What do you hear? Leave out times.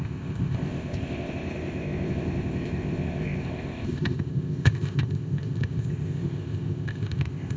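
An engine running steadily.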